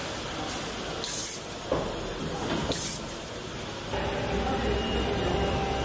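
Car-body assembly line ambience: short bursts of compressed-air hiss from pneumatic tooling, twice, with a click between them, over a steady factory hum. A little past halfway the background changes to a steadier machinery drone with faint held tones.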